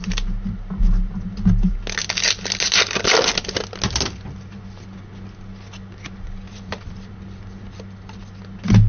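A trading-card pack wrapper torn open: a rasping rip from about two seconds in, lasting about two seconds and loudest near the middle. Faint clicks of cards being handled come before and after it.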